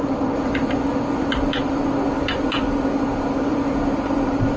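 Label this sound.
keyboard clicks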